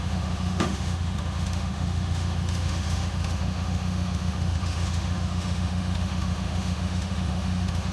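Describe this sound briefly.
Farmall Cub's four-cylinder flathead engine idling steadily.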